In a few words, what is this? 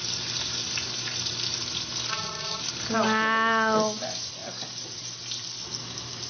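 frying food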